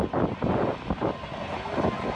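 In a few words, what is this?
wind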